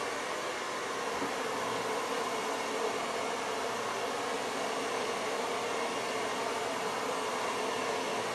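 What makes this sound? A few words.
hair dryer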